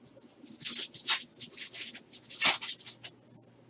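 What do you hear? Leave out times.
Foil wrapper of a trading-card pack crinkling and tearing as it is ripped open.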